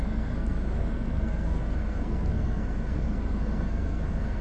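Mahindra Scorpio N's 2.2-litre four-cylinder turbo-diesel running steadily at idle, heard from inside the cabin, as a manual diesel particulate filter regeneration is being started.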